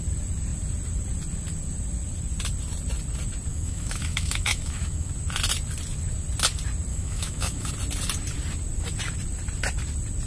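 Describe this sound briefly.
Irregular crisp snaps and rustling as young sweet corn ears are broken off low on the stalks and the leaves are pushed aside.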